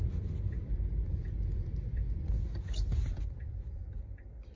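Low rumble of a Tesla's tyres and road noise heard inside the cabin while driving on a wet road, with a brief hiss about three seconds in. The rumble fades near the end as the car slows.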